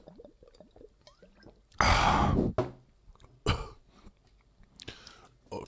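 Close-miked breath and mouth noises from a man at a microphone: a loud, rushing, breathy burst about two seconds in, then two shorter ones, with faint small mouth sounds before them.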